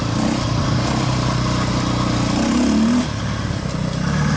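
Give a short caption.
KTM enduro motorcycle engine being ridden on a dirt trail, its revs rising and falling again and again through gear changes and throttle.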